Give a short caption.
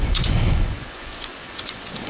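Computer keyboard typing in short runs of quick, faint keystrokes over a steady low hiss.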